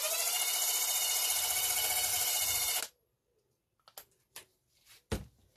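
Cordless impact driver spinning an impact socket against a cloth, its motor whining up to speed, running steadily for about three seconds and then stopping abruptly; this wipes touch-up paint off the socket so the stamped size number stands out. A few light clicks and knocks follow as the tool and socket are handled.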